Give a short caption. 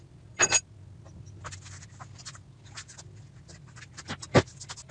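Scattered light knocks, scrapes and clicks of a person climbing onto furniture and handling a wooden nest box against a wall.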